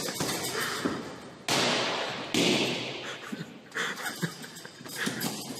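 A hanging heavy punching bag struck hard about four times. Each sudden hit trails off over about a second.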